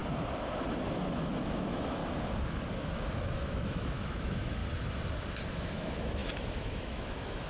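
Wind buffeting the microphone over ocean surf on the shore, a steady noise with two faint clicks late on.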